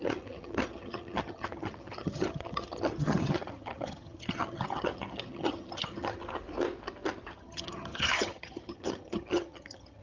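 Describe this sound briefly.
Close-miked eating.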